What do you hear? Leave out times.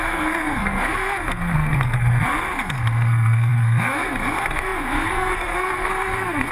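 Onboard sound of an HPI Trophy 4.6 nitro buggy's Picco .28 engine, revving up and down again and again as the car drives over gravel, with tyre and gravel noise.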